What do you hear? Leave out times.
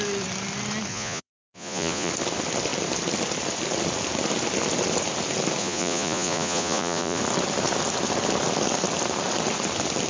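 Heavy downpour: a steady hiss of rain striking a flooded footpath and standing water.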